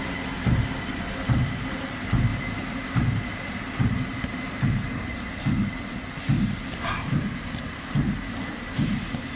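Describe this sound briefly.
Veneer peeling line machinery running: a spindleless veneer peeling lathe and its conveyor.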